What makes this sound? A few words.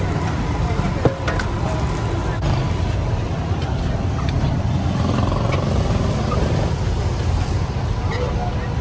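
street traffic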